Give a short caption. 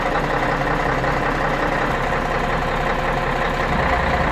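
Scania DSC 11.71 six-cylinder turbodiesel engine of a 1997 Scania CN113CLL city bus, heard from inside the rear of the passenger cabin. It runs steadily.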